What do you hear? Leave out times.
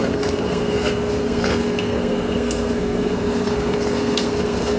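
Knife cutting raw chicken thigh meat away from the bone, with faint wet squishing and small clicks. A steady low hum runs underneath.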